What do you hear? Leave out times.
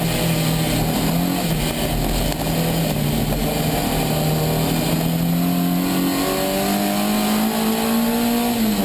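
Ford Fiesta race car's four-cylinder engine heard from inside the cabin under hard load, its note climbing in pitch and dropping sharply at gear changes.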